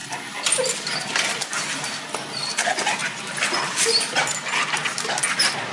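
Labrador retrievers whimpering and yipping, with a run of clicks and knocks starting about half a second in.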